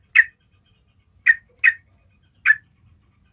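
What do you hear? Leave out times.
Yellow-vented bulbul giving its basic call.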